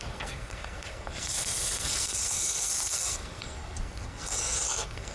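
Instant ramen noodles being slurped from a bowl: one long slurp of almost two seconds starting about a second in, then a shorter slurp about four seconds in. Light clicks of chopsticks against a metal bowl come in between.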